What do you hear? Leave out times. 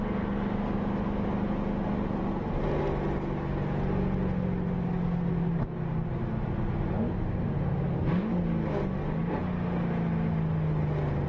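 HSV Clubsport race car's V8 engine heard from inside the stripped, caged cabin, running hard under racing load.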